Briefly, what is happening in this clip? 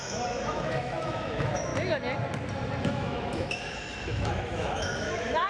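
Basketball game sounds on a hardwood gym floor: the ball bouncing and hitting the floor repeatedly, short sneaker squeaks, and players and spectators calling out.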